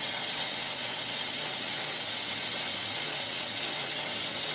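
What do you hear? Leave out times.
Drillcom RD32 rock drill percussion drilling a 70 mm hole into hard granite with a button bit. The hammering is loud and steady, with no let-up.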